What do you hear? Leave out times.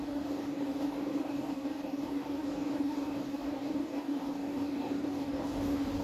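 Interior of a Skylink automated people mover (Bombardier Innovia APM 200, rubber-tyred) running along its concrete guideway.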